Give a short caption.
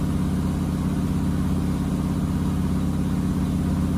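Miele W4449 front-loading washing machine running mid-wash with water in the drum: a loud, steady low hum.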